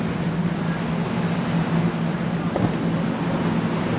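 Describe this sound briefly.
A center-console boat's four outboard motors running at speed through rough water, a steady low drone that slowly fades as the boat pulls away, mixed with the rush of surf and wind.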